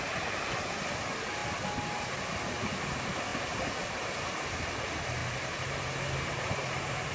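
Steady rushing of a waterfall pouring into a pool. A low steady hum joins about halfway through.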